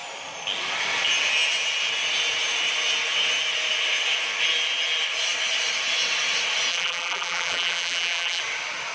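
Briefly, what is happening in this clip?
Handheld angle grinder grinding metal, a harsh continuous noise with a few short breaks as the disc comes off the work.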